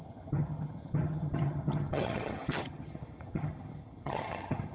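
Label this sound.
fireworks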